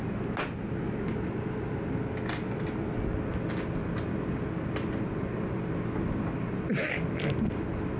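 Scattered sharp clicks and taps of small metal latches on a puzzle board being handled by a macaque, over a steady low hum. Near the end, a louder clatter and scuffle as the monkey moves off across the table.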